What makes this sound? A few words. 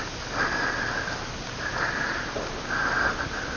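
breathing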